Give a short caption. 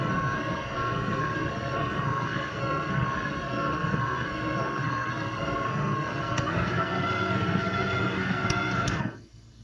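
KitchenAid stand mixer running as its whip mixes flour into pound cake batter.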